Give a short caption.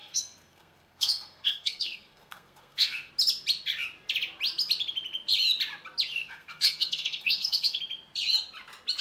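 Caged long-tailed shrike (cendet) singing loudly.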